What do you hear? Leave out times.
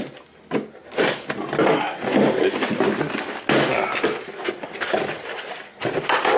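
Packing tape being torn off a cardboard shipping box and the cardboard flaps pulled open: a run of short, rough tearing and scraping sounds at uneven intervals.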